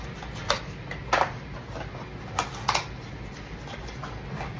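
Small kraft-cardboard soap box being handled and opened by hand: scattered light taps and rustles of the cardboard, with four sharper clicks, one a little before and one after a second in, and two close together between two and three seconds in.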